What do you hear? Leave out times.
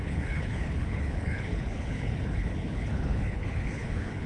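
Evening city ambience: a steady low hum of distant traffic.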